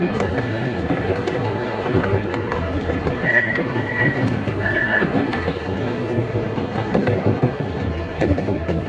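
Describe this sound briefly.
Cars of a 15-inch gauge miniature railway rolling along the track, the wheels clattering steadily over the rails.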